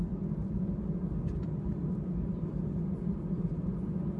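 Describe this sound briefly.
Airbus A320 cabin noise during taxi: the engines at low taxi power give a steady low hum with a few steady tones over it, unchanging throughout.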